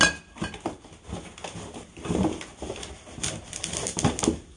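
Plastic-wrapped metal bed legs being handled and unpacked from a cardboard box: crinkling plastic wrap with irregular knocks and clinks as the legs touch each other and the box.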